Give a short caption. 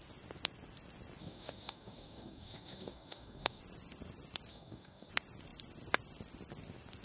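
Wood campfire crackling, with scattered sharp pops.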